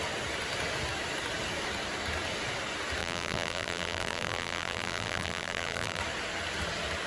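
HO-scale model freight train rolling past on the layout track: a steady rolling noise from the wheels of many cars.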